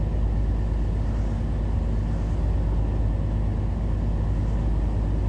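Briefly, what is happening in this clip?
Heavy truck engine running at road speed with tyre noise on a wet road, heard from inside the cab.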